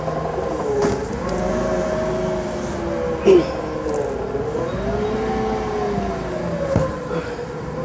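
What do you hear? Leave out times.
Yale forklift's engine running, its pitch rising and falling slowly as the hydraulics work to lift and stand up a suspended engine block.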